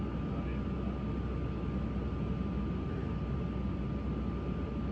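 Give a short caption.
Airliner cabin noise in flight: the steady sound of the jet engines and rushing air.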